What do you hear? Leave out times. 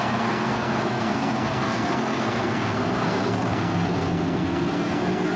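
A pack of street stock race cars running at racing speed, several engines sounding at once, their pitch rising and falling as the cars go through the turns. The sound is loud and continuous.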